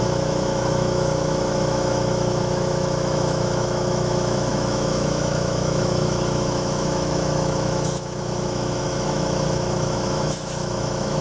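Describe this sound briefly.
Air compressor running steadily as it inflates a car tire through a hose on the valve stem. The tire has just been repaired with a screw and silicone. The sound dips briefly a few times.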